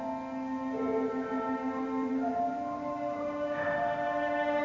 Anykščiai district municipality, Lithuania - Anykščių Koplyčia-Kamerinių Menų Centras
Anykščių Koplyčia-Kamerinių Menų Centras